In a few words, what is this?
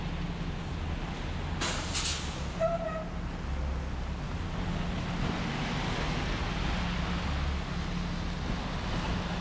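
street traffic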